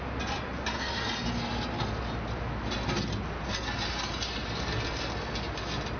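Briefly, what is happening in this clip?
Wood fire burning in a wood-fired pizza oven: a steady rush of flame with scattered crackles and pops.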